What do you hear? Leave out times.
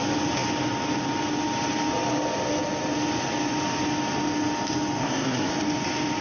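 Sawdust briquette extruder, a screw press, running with a steady mechanical hum and rattle.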